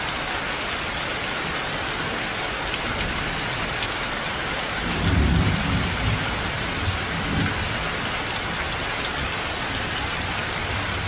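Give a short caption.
Heavy rain falling steadily.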